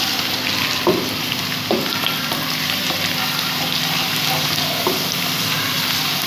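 Chopped onion sizzling steadily as it fries in hot ghee while it is being browned, with a few short knocks and scrapes of a plastic spatula stirring it against the metal pot.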